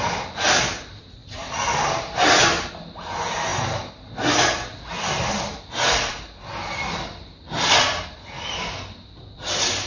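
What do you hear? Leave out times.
Small Veritas router plane cutting a bolt channel in hardwood by hand.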